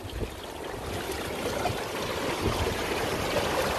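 Water running and trickling off a whitebait net as it is lifted and emptied, growing gradually louder.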